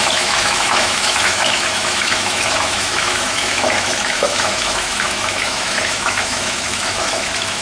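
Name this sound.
frying chicken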